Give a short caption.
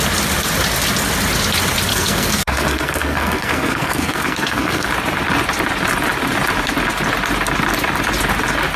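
Hard rain falling steadily.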